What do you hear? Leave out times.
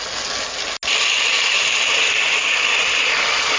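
Spice paste of onion, ginger-garlic and ground spices sizzling in oil in a non-stick pan as it is sautéed down.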